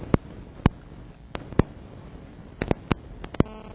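About ten sharp clicks at irregular intervals, over a low steady hum.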